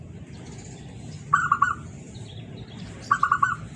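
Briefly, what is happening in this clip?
Caged zebra dove (perkutut) cooing.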